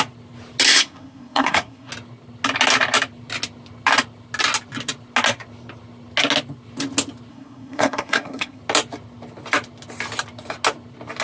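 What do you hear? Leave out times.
Small plastic makeup compacts, pots and tubes clicking and clacking as they are set down on a glass vanity top and into a plastic drawer organizer.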